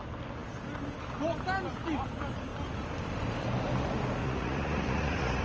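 City bus engine running and pulling away, its low rumble growing louder over the last few seconds.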